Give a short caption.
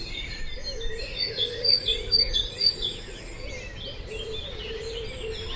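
Dawn chorus: many songbirds singing and chirping over one another.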